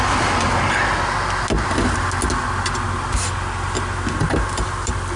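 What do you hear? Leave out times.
Homemade leaf-spring knife cutting through truck cab carpet and sound deadening, with a few sharp clicks and knocks.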